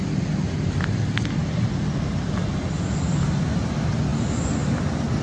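Steady low outdoor rumble of open-air ambience: wind on the phone's microphone mixed with distant road traffic.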